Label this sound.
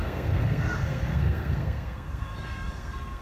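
train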